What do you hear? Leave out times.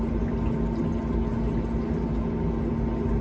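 Pellet smoker running, its fan giving a steady hum over a low, uneven rumble.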